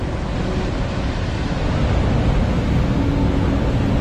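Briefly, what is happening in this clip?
River in spate rushing over rocks and a waterfall pouring, a steady rush of water.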